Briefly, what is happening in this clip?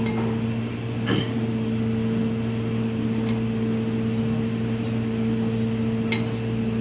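Steady low electrical hum of kitchen equipment, with a few light taps and clicks of a spoon and knife on a plastic cutting board as ravioli filling is set out on a fresh pasta sheet.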